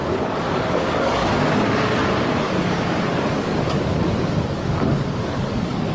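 Mercedes-Benz Arocs 8x8 dump truck driving past on a gravel and mud track: its diesel engine running and tyres rolling over gravel with a few sharp ticks, loudest about one to two seconds in and fading as it moves away. Wind is on the microphone.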